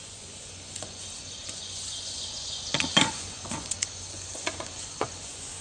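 Metal hive tool scraping and clicking against the wooden top bars of a top bar hive as it is worked in between them: a cluster of five or six short, sharp scrapes and knocks in the middle, the loudest about three seconds in. The bars are tight or sealed up by the bees.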